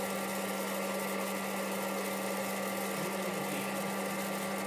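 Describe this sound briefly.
Popcorn popper's fan motor running with a steady hum.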